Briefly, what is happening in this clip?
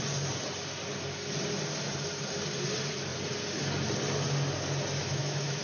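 Floor polishing machine running steadily on a marble floor: its electric motor hums while the rotating pad grinds the wet stone.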